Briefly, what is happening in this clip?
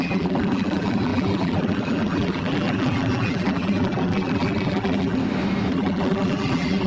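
Double-stack container train's well cars rolling past at steady speed: a continuous, even noise of steel wheels on rail with no let-up.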